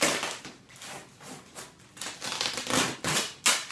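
Packing tape being ripped off a cardboard box and the cardboard flaps torn open: a series of short ripping and tearing sounds, about five in four seconds.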